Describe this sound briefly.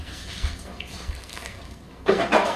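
Water poured from a plastic mug over a golden retriever's shampooed coat, splashing down onto the tiled floor in repeated pours as the soap is rinsed off.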